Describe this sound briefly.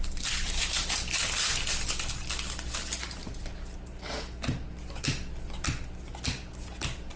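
Foil trading-card pack wrappers crinkling and tearing open in three stretches, with many short sharp clicks in between as the cards are handled and flicked through.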